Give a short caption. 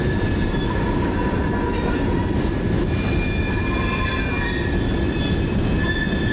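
Train of loaded coal cars rolling through a curve: a steady rumble of steel wheels on the rails, with wheel flanges squealing on and off in high, shifting tones.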